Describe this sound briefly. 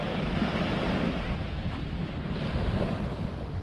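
Small waves washing onto a sandy beach, with wind rumbling on the microphone.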